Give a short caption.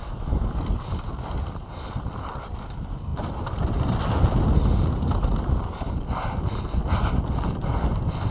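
Mountain bike descending a rough dirt trail at speed: the bike clattering and rattling over bumps, with tyre noise on dirt and wind buffeting the handlebar-mounted camera's microphone.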